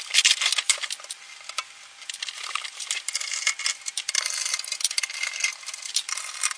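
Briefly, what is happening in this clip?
Scattered small metallic clicks, taps and rattles as the preamplifier's perforated sheet-metal cover and its screws are handled and taken off the chassis.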